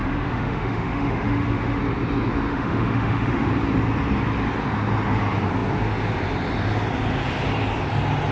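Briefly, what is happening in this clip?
Motor vehicle engine running steadily as the vehicle drives slowly along a road, with road noise and a low engine note that shifts in pitch a few times.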